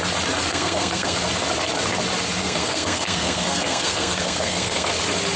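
Hot oil in a kadai bubbling and sizzling steadily around wheat-dough puris as they deep-fry and puff, with many small crackles. The sound changes abruptly just before the end.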